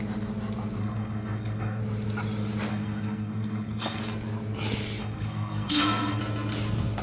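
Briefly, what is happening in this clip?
German Shepherd chewing and crunching a raw chicken drumstick, bone and all, with scattered soft crunches and clicks over a steady low background hum.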